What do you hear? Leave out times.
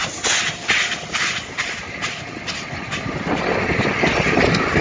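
Class B1A steam locomotive No. 251 passing close by with its train: hissing steam and a rapid run of clicks from the wheels on the rails.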